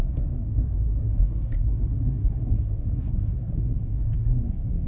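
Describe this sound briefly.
1986 Pontiac Fiero GT's 2.8-litre V6 heard from inside the cabin while driving: a steady low drone with road rumble.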